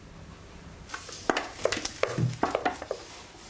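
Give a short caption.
Kitchen clatter.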